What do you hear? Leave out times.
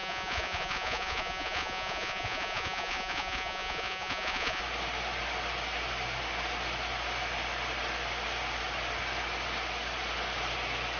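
CNC-converted X2D mini milling machine running.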